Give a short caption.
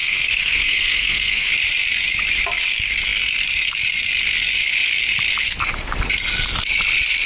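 Small electric motor and plastic gearbox of an OWI salt-water fuel cell toy car running under power from its magnesium salt-water cell: a steady, high-pitched whir as the car drives across a hard floor, with a couple of sharp clicks.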